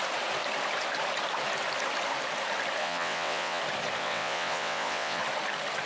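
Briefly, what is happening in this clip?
Forest stream flowing.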